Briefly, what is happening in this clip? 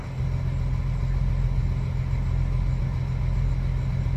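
Steady low hum of idling diesel trucks.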